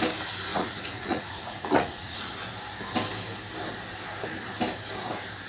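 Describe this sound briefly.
Pan of hot and sour chicken soup boiling on high heat with a steady bubbling hiss, and a few soft knocks as a spatula stirs it.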